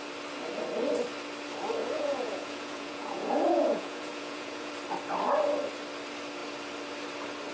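A pet's short calls that rise and fall in pitch, four times over a few seconds, with a steady hum underneath.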